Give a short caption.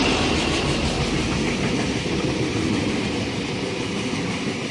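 XPT diesel passenger train approaching and running through the station without stopping.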